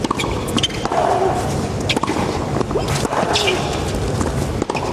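Tennis rally on a hard court: a serve, then the ball struck back and forth, with sharp racket-on-ball hits and ball bounces spaced irregularly through the rally, over steady stadium background noise.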